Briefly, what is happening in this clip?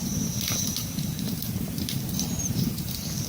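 Wood campfire crackling faintly in a steel fire ring: a low steady flame rumble with scattered sharp pops and snaps.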